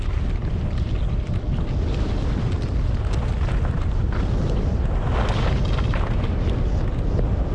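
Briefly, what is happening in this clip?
Wind buffeting the microphone of a skier moving downhill.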